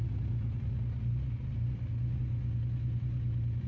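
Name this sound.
motorcycle engine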